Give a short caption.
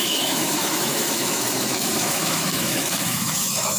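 Eggs and vegetables frying in hot oil in a large wok.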